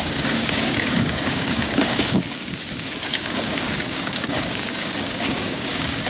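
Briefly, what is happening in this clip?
2000 Klein Attitude Race mountain bike ridden over dirt singletrack: continuous tyre noise on the trail surface, with frequent knocks and rattles from the frame and chain as it rolls over rocks and roots.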